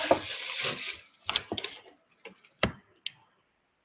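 Rustling and crinkling of a plastic drop sheet, then a few separate light clicks and knocks as small objects are picked up and set down on it, cutting off suddenly near the end.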